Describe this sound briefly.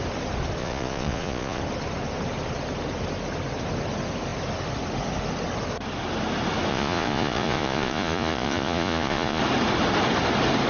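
Creek water rushing steadily over small rapids.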